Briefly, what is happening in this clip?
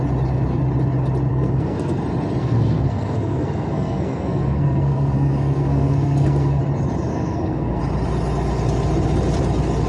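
Car engine running with a burst exhaust pipe section, so the exhaust blows out nearly unmuffled, straight-pipe style.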